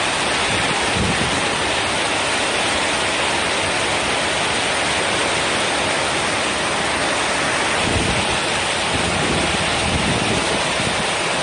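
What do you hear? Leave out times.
Heavy tropical downpour: a loud, steady rush of rain.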